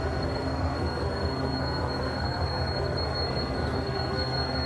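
Diesel locomotive engines idling: a steady low rumble with a thin, steady high-pitched whine above it.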